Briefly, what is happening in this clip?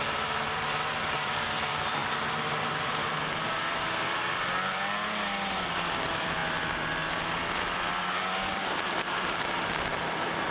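Polaris snowmobile engine running under way.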